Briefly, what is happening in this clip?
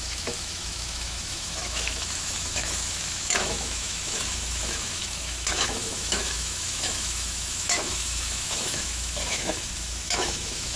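Sliced sausage, chicken, onion and chili sizzling in a hot wok while a metal spatula stirs them, clinking and scraping against the pan.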